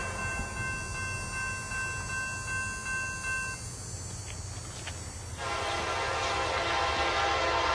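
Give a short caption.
Diesel locomotive horn blowing the grade-crossing signal as a Norfolk Southern intermodal train approaches: two long blasts, a short one and a final long one.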